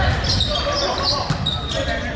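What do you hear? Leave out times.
Indoor volleyball game in a large, echoing gym: players and spectators shouting short calls, with the thud of the ball being struck and landing on the hardwood floor.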